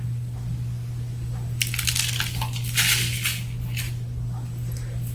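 Table salt pouring from a canister's spout into a measuring spoon, a dense grainy patter about one and a half seconds in that lasts a second and a half, with a few light ticks around it. A steady low electrical hum sits beneath.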